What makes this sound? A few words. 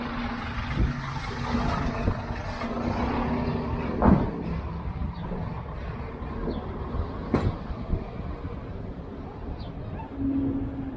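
truck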